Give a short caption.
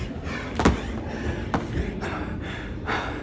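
Hard, gasping breathing of an athlete mid-workout doing lateral burpees over dumbbells.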